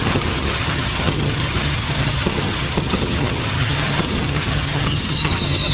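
Fireworks on a castillo firework tower and shells bursting overhead, giving a dense, continuous crackle and hiss. About four and a half seconds in, a whistling firework starts, its pitch slowly falling.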